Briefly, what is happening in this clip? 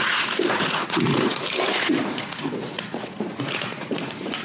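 Crinkly packaging being opened by hand: an irregular run of crackling and rustling.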